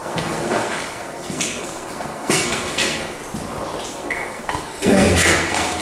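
Scattered scuffing footsteps and grit crunching on a debris-covered concrete floor, with an echo from the bare room. Near the end a louder, lower rumble starts.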